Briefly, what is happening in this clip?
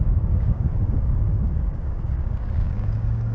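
Ride noise from an electric bike moving along a road: low wind rumble on the bike-mounted camera's microphone.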